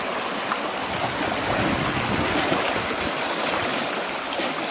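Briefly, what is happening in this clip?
Shallow rocky stream rushing steadily, with splashing from a person swimming and crawling through the water.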